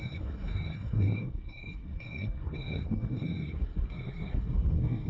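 Free-flight variometer beeping in short high beeps, about two to three a second, the rhythm typical of a vario signalling weak lift. Wind rushes loudly on the microphone underneath.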